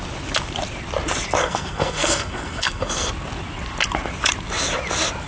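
Close-miked chewing of crispy fried chicken: irregular sharp crunches and mouth clicks, over a steady low rumble.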